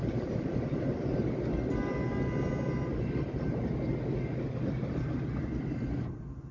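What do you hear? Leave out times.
Metra commuter train rolling past: a steady low diesel drone under the rumble of the bilevel cars.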